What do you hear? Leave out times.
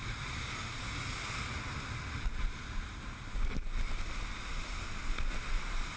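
Stiff wind buffeting the microphone with an uneven low rumble, over the wash of breaking surf.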